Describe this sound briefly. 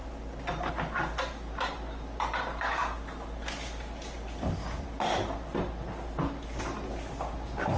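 Hard plastic parts of a Bauer 14-gallon shop vacuum knocking and clattering irregularly as the hose and accessories are taken out of the plastic drum and the lid is set on it, with scuffs and rustles between the knocks.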